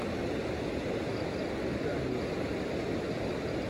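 Steady rushing of a fast river, a constant full noise with no breaks.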